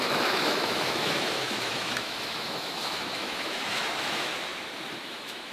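Steady breeze and small waves on open bay water: an even, noisy hiss with no distinct events.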